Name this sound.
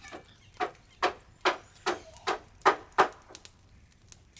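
mortar and pestle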